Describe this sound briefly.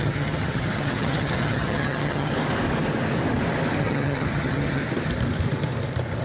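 Electric model train, a steam-style locomotive pulling hopper cars, running on its track.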